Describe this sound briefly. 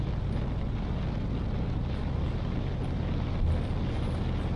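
Car driving in heavy rain.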